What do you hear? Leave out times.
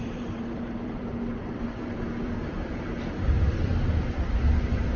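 Elizabeth Line Class 345 electric train running.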